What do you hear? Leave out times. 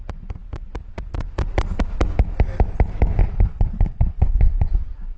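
Fingertips tapping on a live microphone during a mic check.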